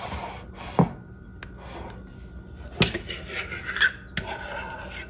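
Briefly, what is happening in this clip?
Metal spoon scraping against a glass trifle bowl while spreading chocolate pudding, with a few sharp clicks of metal on glass.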